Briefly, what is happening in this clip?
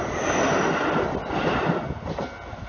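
A Keio Line electric commuter train passes over a level crossing.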